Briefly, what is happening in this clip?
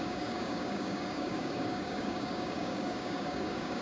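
Electric bounce-house inflator blower running steadily: a loud rush of air with a constant motor whine.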